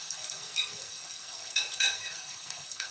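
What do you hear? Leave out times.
Vegetables sizzling in oil in a wide pan over a wood fire while a utensil stirs and scrapes them.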